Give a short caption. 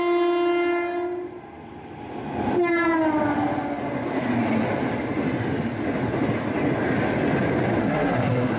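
Indian Railways superfast express train running through the station at speed. Its locomotive horn gives one long steady blast.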